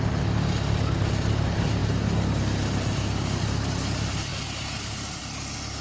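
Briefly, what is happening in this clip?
Diesel farm tractor running steadily while pulling a wheel hay rake through windrows.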